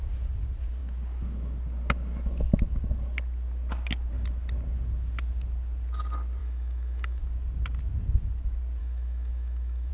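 Computer mouse clicking: scattered, irregular sharp clicks, bunched between about two and five seconds in and again around eight seconds, over a steady low hum.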